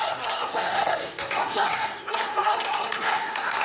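Small audience clapping and shouting.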